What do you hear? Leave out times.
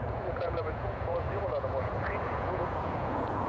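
Jet airliner passing low overhead on final approach with its gear down.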